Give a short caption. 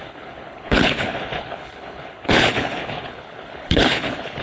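Aerial fireworks bursting overhead.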